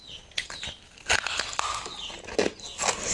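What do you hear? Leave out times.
Chunks of hard clear ice being bitten and crunched between the teeth: a dense, irregular run of sharp cracks and crunches.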